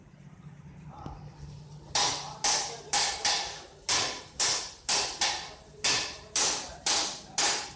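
A quick series of about a dozen sharp bangs, roughly two a second, each dying away fast. They start about two seconds in and stop shortly before the end.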